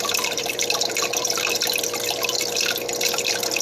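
Aquarium water trickling and dripping at the surface: a constant patter of small drips and splashes, with a steady hum underneath.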